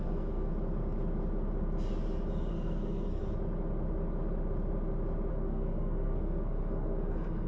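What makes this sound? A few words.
bus engine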